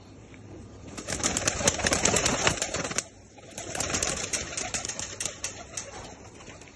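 Shaqlabaz tumbler pigeons flapping their wings in two rapid clattering bouts. The first starts about a second in, and the second, a little softer, follows about three and a half seconds in.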